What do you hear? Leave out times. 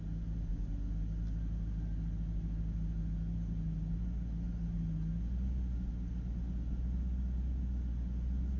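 Ram Power Wagon's V8 engine running at low revs while the truck climbs a steep rocky hill.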